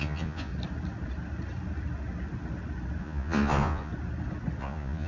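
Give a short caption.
A dog's claws clicking on a hardwood floor in a quick run of taps over a steady low hum.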